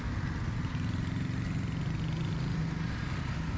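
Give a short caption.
Steady city street traffic: motorbikes, tuk-tuks and cars passing, a continuous rumble of engines and tyres that swells a little as vehicles go by.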